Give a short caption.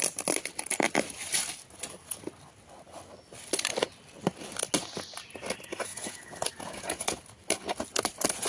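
Dry, brittle skin of a dried luffa gourd being cracked and peeled away by hand from the fibrous sponge: irregular crackling and tearing.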